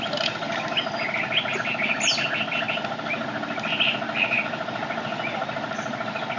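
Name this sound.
rooster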